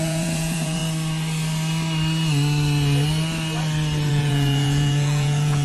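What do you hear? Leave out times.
Two-stroke chainsaw running at high revs as it carves wood.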